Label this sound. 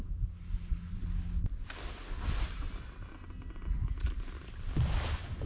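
trolling motor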